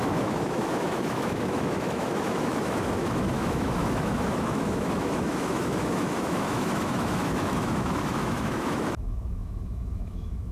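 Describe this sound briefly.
Wind buffeting the microphone on a car ferry's open deck, over the ship's low engine rumble.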